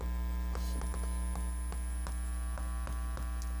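Chalk writing on a chalkboard: a string of short, irregular taps and clicks as the stick strikes the board. A steady low electrical hum runs underneath.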